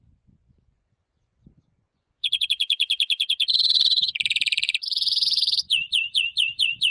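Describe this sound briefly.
European greenfinch singing loudly.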